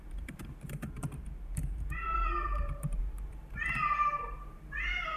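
Computer keyboard keys clicking as a word is typed, then a cat meowing three times, each high call under a second long, the last near the end.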